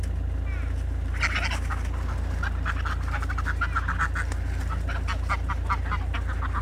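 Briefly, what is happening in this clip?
A flock of greylag geese calling, with runs of short honks and cackles coming in bunches throughout, over a steady low rumble.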